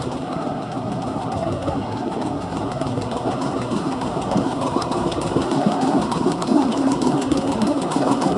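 British Rail Class 24 diesel locomotive's Sulzer six-cylinder engine running as the locomotive approaches slowly and passes close by, steadily growing louder.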